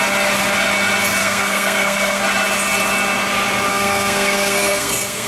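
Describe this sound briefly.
ShopBot CNC router spindle running steadily as its bit cuts along the edge of a solid wood slab to joint it straight: a steady whine over the rushing noise of the cut.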